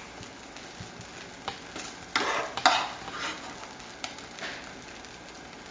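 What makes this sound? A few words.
frying pan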